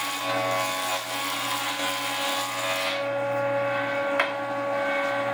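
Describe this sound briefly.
Stationary jointer running with a steady motor hum.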